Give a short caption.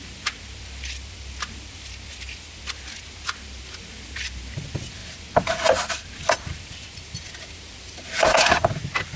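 Mostly very quiet, with faint rustles and soft ticks of lettuce leaves being handled and laid on a plate.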